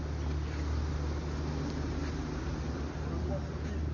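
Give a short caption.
Indistinct voices of players over a steady low rumble.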